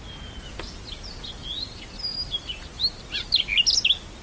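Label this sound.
lark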